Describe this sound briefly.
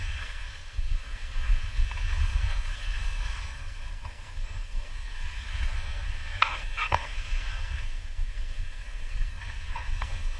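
Skis hissing and scraping over packed snow on a downhill run, with wind buffeting the action camera's microphone as a steady low rumble.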